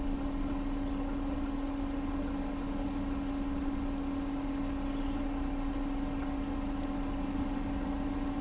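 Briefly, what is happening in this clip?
Steady machine hum at one constant pitch over an even rumble, unchanging throughout.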